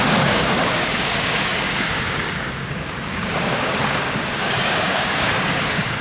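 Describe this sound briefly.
Sea surf washing onto a beach.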